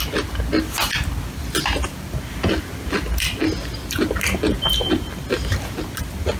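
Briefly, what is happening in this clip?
Close-miked chewing of Doritos nachos: a run of irregular sharp crunches of tortilla chips between the teeth.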